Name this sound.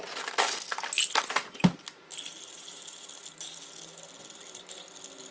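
ice in glass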